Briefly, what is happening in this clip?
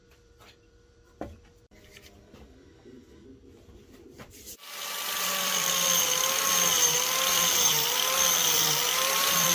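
Two short knocks in near quiet.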